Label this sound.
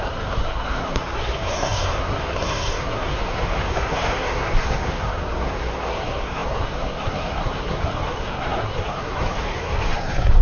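stream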